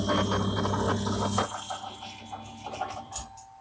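NEMA 17 stepper motor driving a 3D printer's belt-driven, counterweighted Z axis through a homing move: a steady hum with a run of clicks for about a second and a half, then fainter and broken by scattered clicks until it stops.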